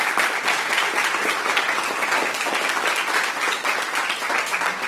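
Audience applauding, many hands clapping steadily, easing off near the end.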